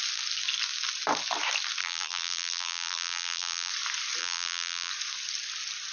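Sliced onions sizzling in hot oil in a non-stick frying pan as they are stirred with a wooden spatula, with a few light knocks against the pan; the sizzle eases off slowly.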